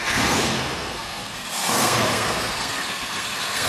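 1948 Chrysler Town and Country's Spitfire 323-cubic-inch inline-eight engine running, with its sound rising and falling about three times.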